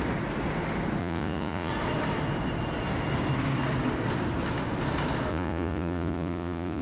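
A train running on the rails, a steady rumble with a high, steady whine from about a second in until about three and a half seconds in.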